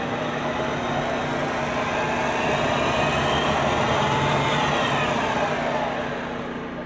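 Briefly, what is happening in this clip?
Comet milling machine's motor and spindle running on its variable-speed drive over a steady hum.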